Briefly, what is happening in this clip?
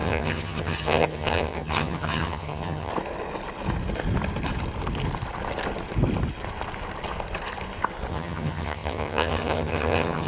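Mountain bike rolling down a rocky singletrack: tyres crunching over loose stones, with the bike clattering and rattling in many quick knocks all the way down.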